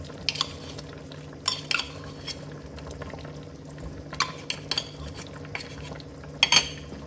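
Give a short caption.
Pork bones in sauce being stirred in a carbon-steel wok with a wooden spatula, with scattered sharp knocks and clinks of the spatula and metal lid against the pan, over the steady bubbling of the simmering sauce.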